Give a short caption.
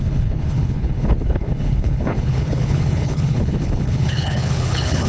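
Norfolk Southern diesel freight locomotive approaching and passing.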